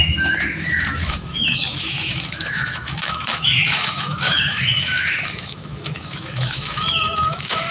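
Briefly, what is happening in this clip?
Plastic grafting bags and wrap crinkling and tearing as they are pulled off the grafted bonsai branches, in scattered sharp rustles. Birds chirp in short repeated calls throughout.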